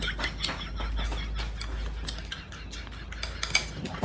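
Chopsticks clicking and scraping against a ceramic bowl as food is shovelled quickly into the mouth: a rapid run of small taps, with a louder clatter about three and a half seconds in.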